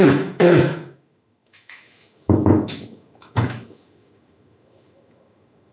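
Two loud thuds close together, then a few softer knocks a couple of seconds later.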